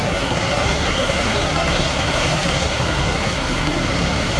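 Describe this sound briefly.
Cummins LTA10 straight-six diesel of a 1990 Peterbilt 357 mixer truck running steadily.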